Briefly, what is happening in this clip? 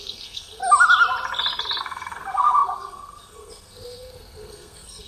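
Bird calls and chirps: a wavering, pulsing call with high twitters over it.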